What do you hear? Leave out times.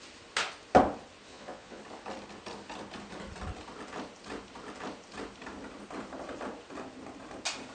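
Bodies and feet of performers knocking and scuffing on a narrow staircase.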